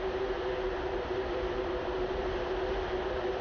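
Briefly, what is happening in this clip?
Onboard machinery of the ferry Mega Smeralda heard from the open deck under way: a loud, steady drone with two held humming tones over an even rumble and hiss.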